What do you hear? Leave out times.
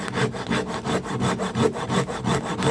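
Hand saw cutting wood in quick, steady back-and-forth strokes.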